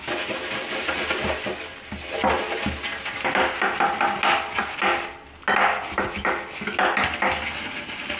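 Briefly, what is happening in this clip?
Washing up at a stainless steel kitchen sink: tap water running and splashing, with small clicks and knocks of things being handled. Later, quick repeated scrubbing strokes of a bristle brush on the sink around the faucet base.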